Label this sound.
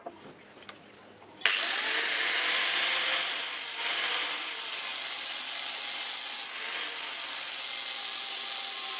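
hammer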